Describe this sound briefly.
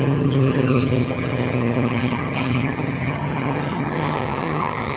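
Banger racing cars' engines running hard as they race round the oval, with tyres skidding and squealing on the tarmac.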